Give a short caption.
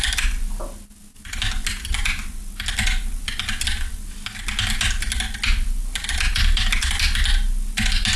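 Rapid typing on a computer keyboard, in several runs of keystrokes separated by short pauses.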